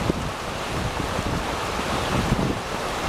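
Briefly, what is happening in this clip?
Fast glacial river rushing over rocks, with gusts of wind buffeting the microphone.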